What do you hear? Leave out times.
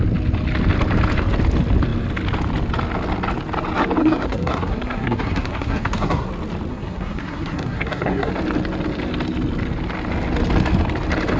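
Mountain bike rolling fast down a loose gravel singletrail: tyres crunching over stones and the bike rattling and knocking over bumps, under a steady low rumble of wind on the microphone.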